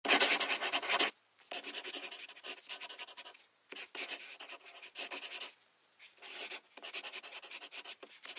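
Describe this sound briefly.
Scribbling on paper.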